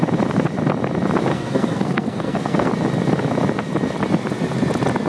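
Riding on a SYM Symply 50cc four-stroke moped: wind buffets the phone microphone taped to the wing mirror, over the moped's running engine.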